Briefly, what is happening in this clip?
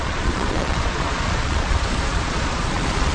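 Rushing water and an inner tube sliding down an enclosed Polin tube waterslide.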